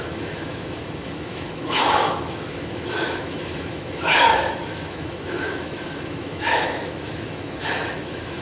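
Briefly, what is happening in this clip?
A man breathing hard from exertion.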